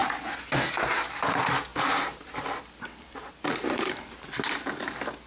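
Handling noise as a computer motherboard is lifted out of its cardboard box tray and set down on the box: a string of scrapes, rustles and light knocks, thinning out toward the end.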